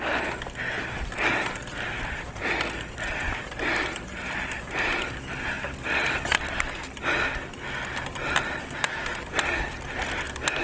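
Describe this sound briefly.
A cyclist breathing hard and rhythmically while pedalling up a steep climb.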